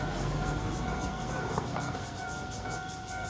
Xipu Rd., Guanshan Township - In the railway level crossing
In the railway level crossing, Cicadas sound, Traffic Sound, Train traveling through, Very hot weather
Zoom H2n MS+ XY